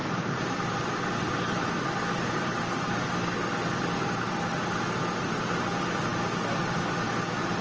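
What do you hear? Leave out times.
Cessna 172's piston engine and propeller droning steadily, heard inside the cabin on approach to landing.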